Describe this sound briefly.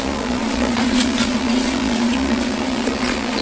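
A person biting and chewing a hot dog in a soft bun.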